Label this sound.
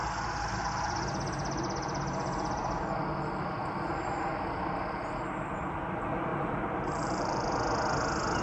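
outdoor ambience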